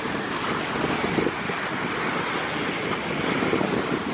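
Steady rumble of a departing jet airliner climbing away, with wind buffeting the microphone.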